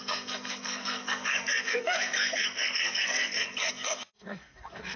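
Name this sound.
dog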